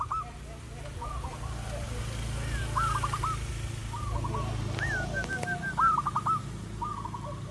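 Zebra doves (perkutut) cooing: short phrases of quick staccato coo notes repeat about once a second, over a steady low rumble.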